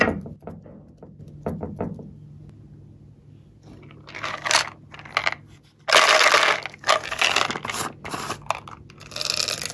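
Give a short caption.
Plastic squeeze bottles squeezed out onto trays of slime: after a quiet start, a series of short squirting, squelching bursts.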